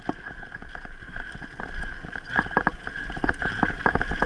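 Mountain bike rolling down a dirt trail: tyres on packed dirt with the bike's frame and chain rattling and clicking over bumps, growing louder and busier about halfway through, over a low rumble and a steady high whine.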